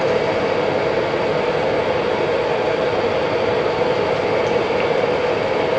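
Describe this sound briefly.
Steady background hiss with a faint hum, unchanging throughout, with no distinct knocks or handling sounds.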